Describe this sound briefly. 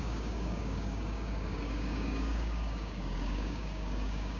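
Cat 160M motor grader's diesel engine running under load as its steel blade pushes and scrapes packed snow along the road.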